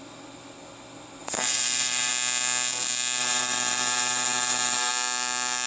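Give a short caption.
AC TIG welding arc on aluminium.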